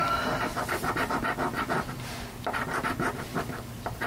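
A quarter scraping the latex coating off a scratch-off lottery ticket in quick repeated strokes, pausing briefly a little past halfway before scratching again.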